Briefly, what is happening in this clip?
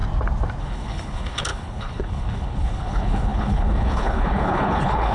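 Socket and long bar worked on the lower suspension arm nuts of a VW Golf Mk4: scattered metallic clicks and knocks of the tool on the fastener.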